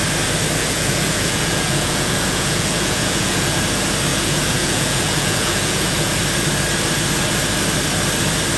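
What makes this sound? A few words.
machine hum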